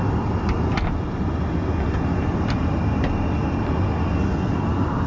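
Steady, loud airliner cabin noise, a low even rumble of engines and air flow heard inside the lavatory, with a few light clicks about a half and two and a half seconds in as the folding lavatory door is handled.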